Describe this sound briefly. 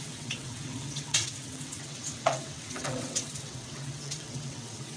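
Hot oil sizzling steadily around gram-flour-battered egg pakoras in a frying pan, with scattered sharp clinks of a metal slotted spoon as the pakoras are lifted out.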